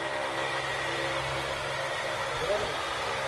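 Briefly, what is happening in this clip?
Steady background noise of a busy indoor space: indistinct distant voices over a mechanical hum like a fan or traffic.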